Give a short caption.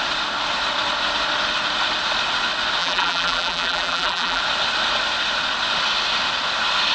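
Motorcycle being ridden at road speed: wind rushing over the camera microphone, with the bike's engine running underneath.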